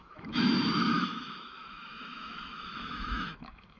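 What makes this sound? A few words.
underwater water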